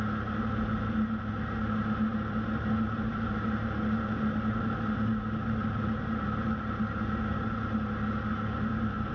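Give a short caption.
Cessna 182's single piston engine and propeller running steadily, heard inside the cockpit, on approach to land: a strong constant low hum with a fainter high whine above it and an even rumble beneath.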